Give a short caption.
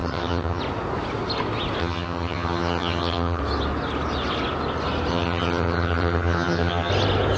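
Many small birds chirping in a dawn ambience, quick high chirps over a steady low hum.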